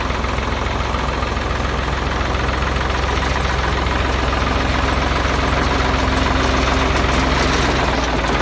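Ford farm tractor engine running steadily at idle.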